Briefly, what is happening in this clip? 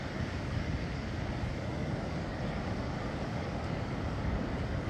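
Wind buffeting the microphone over the steady wash of surf on the shore.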